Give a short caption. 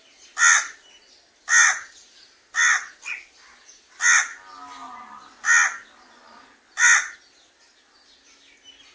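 A crow cawing 'kahn… kahn… kahn'.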